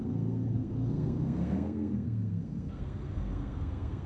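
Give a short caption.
Diesel buses running and passing at close range in street traffic.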